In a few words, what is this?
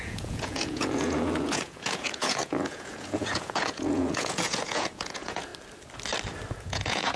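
handling noise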